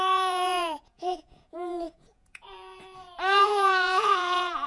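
Baby crying: a long wail, two short cries, then another long wail that wavers and breaks up near the end.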